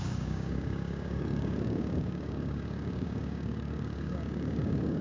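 A car drives past close by, its tyre and engine noise fading within the first half second. A steady low rumble of engines continues after it.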